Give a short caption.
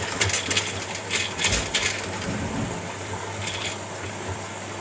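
Front-loading washing machines running a quick wash.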